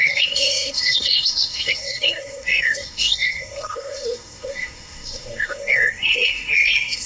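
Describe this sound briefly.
Several birds chirping and calling.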